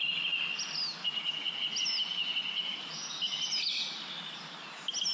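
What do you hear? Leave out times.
Small birds chirping and singing.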